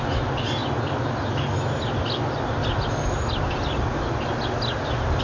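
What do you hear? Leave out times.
Outdoor ambience: small birds chirping in short, repeated calls over a steady low rumble.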